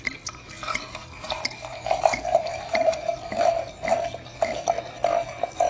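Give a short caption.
White wine glugging from a glass bottle into a stemmed wine glass.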